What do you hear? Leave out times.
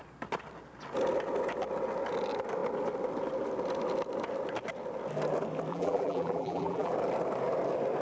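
Freestyle skateboard's wheels rolling and spinning on asphalt in a loud, continuous, steady rumble.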